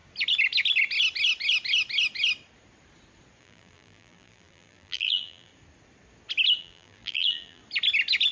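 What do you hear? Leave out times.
Sooty-headed bulbul singing.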